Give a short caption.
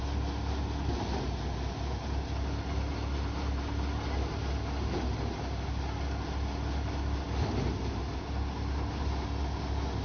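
Tractor engine running steadily under load, driving a five-fan paddy thresher, with a constant low rumble and a steady hum.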